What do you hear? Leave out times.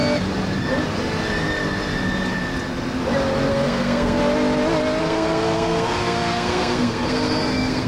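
Porsche 911 rally car's flat-six engine heard from inside the cabin, pulling hard up through the revs again and again. Each rising climb in pitch breaks off at a gearchange or lift and drops back before climbing again.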